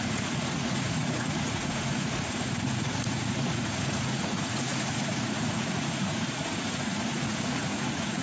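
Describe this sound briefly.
Raw vegetables being bitten and chewed, a few faint crunches scattered over a steady low rumble and hiss.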